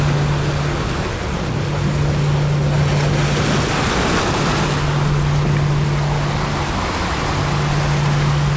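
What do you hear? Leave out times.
Ocean surf washing in.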